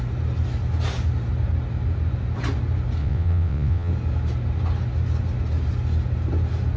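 Plastic packaging wrap rustling as it is handled, with a few short knocks, over a steady low hum.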